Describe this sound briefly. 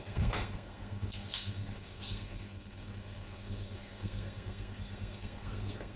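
E-cigarette with a Boge F16 cartomizer in a Smoktech DCT tank being drawn on.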